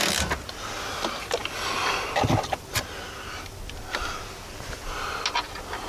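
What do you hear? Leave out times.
Hand ratchet clicking and knocking against steel as the door-hinge bracket bolts are run down tight.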